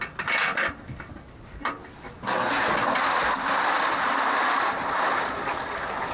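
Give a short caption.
Metal clanks and knocks as the lid of a large metal milk flask is handled.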